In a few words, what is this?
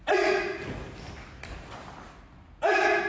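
shout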